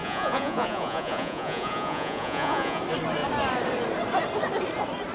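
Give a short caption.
Several people talking over one another: lively, overlapping chatter.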